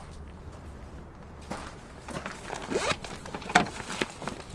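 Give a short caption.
Fabric wet-tissue case being handled on a car door panel: cloth rustling and rubbing in short strokes.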